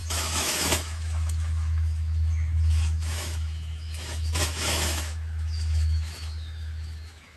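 Forest ambience: a steady low rumble with several short hissing, rustling bursts and a few faint, thin high bird calls, one falling in pitch about two-thirds of the way in.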